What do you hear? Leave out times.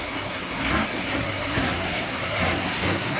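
Diesel engine of a tube-framed truck-trial buggy revving hard under load in three long bursts, each rising, holding and easing off, as the buggy climbs a steep muddy bank.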